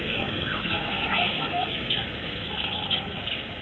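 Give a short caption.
Birds chirping and calling in the bush.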